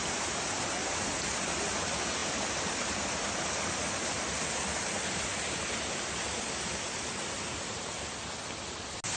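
Water rushing steadily over a rocky cascade, a loud, even sound with no let-up; it drops out for a split second near the end.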